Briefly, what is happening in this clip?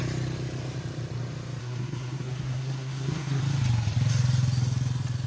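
A motor vehicle's engine running with a steady low hum.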